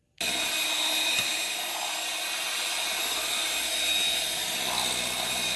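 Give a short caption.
Small electric kitchen mixing appliance running steadily at one speed, beating the mango cheesecake filling.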